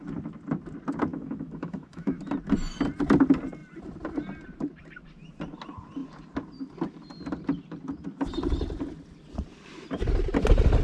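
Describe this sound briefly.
Australian ringneck parrots on a caravan roof: a quick, uneven patter of claws tapping and scratching on the roof and solar panel, like rain, with a few short chirps.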